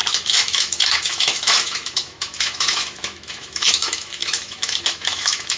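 Plastic wrapper of a chocolate snack bar crinkling and tearing as it is opened by hand, in a run of irregular crackles.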